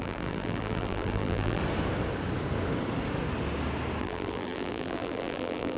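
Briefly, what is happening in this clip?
City street traffic, cars passing steadily.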